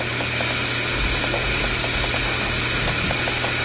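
Steady low hiss with a faint hum of room tone; no distinct sound event.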